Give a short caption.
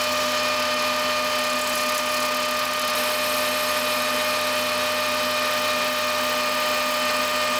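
Metal lathe running steadily with a four-jaw chuck spinning, giving a steady whine, while a boring bar cuts an offset bore in a Delrin part.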